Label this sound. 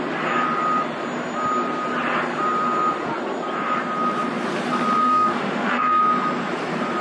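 reversing alarm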